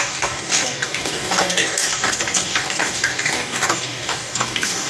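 Hot oil sizzling and crackling in a frying pan as batter-coated pinwheel sandwiches fry, with a metal spoon scraping and clinking in a glass bowl of thin flour batter.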